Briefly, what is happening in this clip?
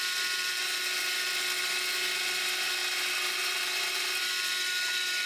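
Mini lathe running while the tool cuts an aluminium cone, a steady whine of motor and cut.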